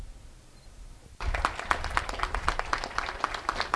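A low hum on the recording, then, about one and a half seconds in, an audience starts clapping in scattered, irregular claps.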